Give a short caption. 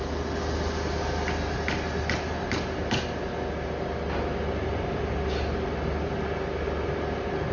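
Hammer driving nails into a wooden crate, in runs of sharp strikes.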